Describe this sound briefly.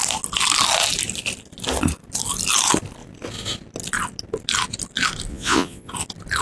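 Biting and chewing crispy breaded fried chicken, the coating crunching loudly.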